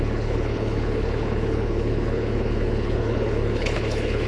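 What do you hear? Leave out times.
A tractor engine running steadily.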